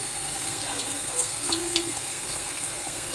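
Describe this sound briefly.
Pakoda batter deep-frying in hot oil in a kadai: a steady sizzle with scattered small crackles and pops.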